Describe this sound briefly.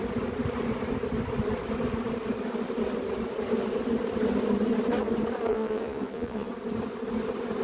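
A swarm of honeybees in flight: a dense, steady buzzing hum of many wings, unbroken throughout.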